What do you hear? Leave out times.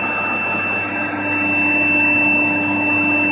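Vacuum cleaner motor running continuously, pulling air through a homemade plastic-tub cyclone separator, with a steady hum and a thin high whistle.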